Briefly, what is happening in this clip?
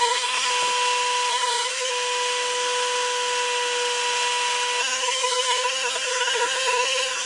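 Electric belt sander, clamped upside down as a belt grinder, running at a steady speed with a constant whine and sanding hiss as a scythe blade's edge is ground on the rounded end of the belt with light pressure.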